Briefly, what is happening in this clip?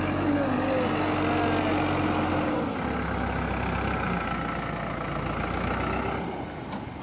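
Farmtrac 6060 tractor's diesel engine running.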